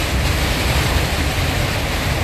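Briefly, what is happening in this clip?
Heavy rainstorm heard from inside a moving car: a loud, steady wash of rain on the roof and windshield and tyre hiss on the flooded road, over a deep constant rumble.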